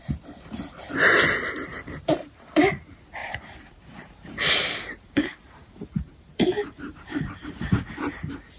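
A baby's quiet breathy huffs and a few short, soft grunts of effort as she strains to crawl on her tummy.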